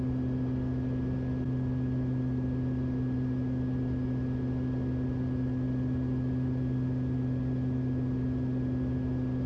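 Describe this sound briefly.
Beechcraft King Air's twin PT6A turboprop engines and propellers running at a steady cruise-descent power, heard inside the cockpit as an unbroken low drone with a thin high whine above it.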